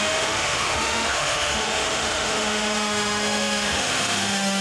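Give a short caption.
A car doing burnouts on a dirt speedway track.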